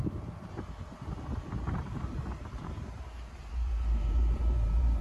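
2022 Carrier Comfort central air conditioner's outdoor condensing unit running with a steady hum, over irregular crackling and rustling. A loud low rumble comes in about three seconds in.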